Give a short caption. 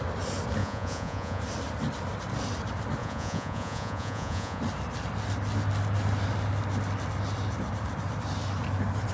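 A hand rubbing and scratching a pig's coarse, bristly coat: a steady scratchy rustle.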